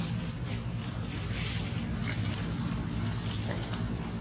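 Short rustles of dry leaf litter as monkeys move about, over a steady low hum and hiss of outdoor background.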